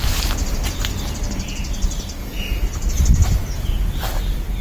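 Small birds chirping in the background over a steady low rumble, with a dull thump a little after three seconds in.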